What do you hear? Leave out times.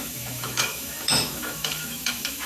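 Hand tools and metal parts being handled: a string of sharp clicks and knocks.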